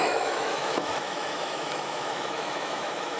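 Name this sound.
blow torch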